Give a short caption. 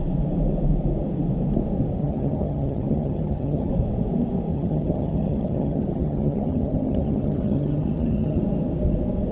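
Steady low rumble of wind buffeting the recording microphone, with no clear sound from the game.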